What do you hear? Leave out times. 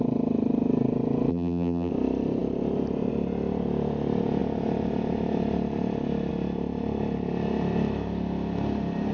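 ATV engines at low speed with a rapid, even firing beat.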